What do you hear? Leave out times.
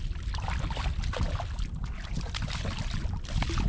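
A hooked fish thrashing at the surface beside a kayak: a run of splashes.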